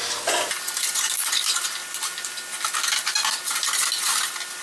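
Light, scattered clicks and scrapes of a circuit board assembly being handled and pushed onto its plastic retaining clips in a spectrum analyzer's metal chassis, with a small cluster of clicks a little after three seconds in.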